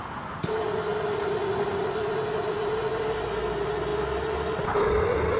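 Handheld gas torch: a soft hiss, a sharp click about half a second in, then the steady rush of the flame with a hum, heating a sealed glass test tube.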